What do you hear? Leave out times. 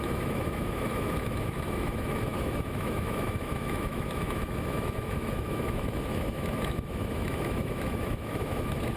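Motorcycle cruising at steady freeway speed, heard from a bike-mounted camera: a constant rush of wind over the microphone with engine and road noise beneath, and a steady high whine.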